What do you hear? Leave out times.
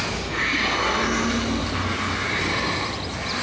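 Slow, deep audible yogic breathing (ujjayi) during Ashtanga practice: several long hissing inhales and exhales, each swelling and fading.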